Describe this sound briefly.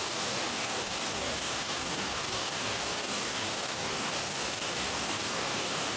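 Waterfall pouring down a rock face: a steady, unbroken rush of water.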